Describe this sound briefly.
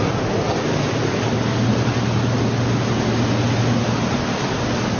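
Steady noise of a sightseeing boat under way on a canal: a low engine hum with rushing water and wind noise on the microphone.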